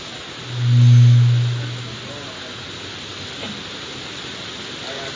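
Steady hiss of heavy rain on a metal roof. A low, smooth hum swells up and fades away for about a second and a half near the start.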